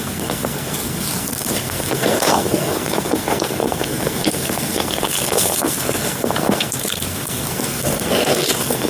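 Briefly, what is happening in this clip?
Close-miked eating of strawberry cream sponge cake: soft chewing and wet mouth sounds, broken by many short sharp clicks and smacks at irregular intervals.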